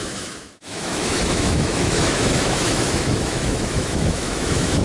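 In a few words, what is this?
ocean waves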